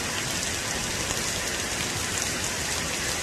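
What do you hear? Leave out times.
Steady rain pouring onto a grass field, an even hiss of many drops.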